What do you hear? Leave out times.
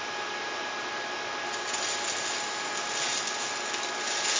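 Stick-welding arc from an Everlast STH 160 burning on thin 1.6 mm exhaust tubing.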